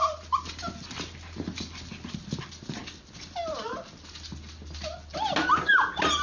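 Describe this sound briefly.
Five-week-old Tamaskan puppies whimpering and squealing.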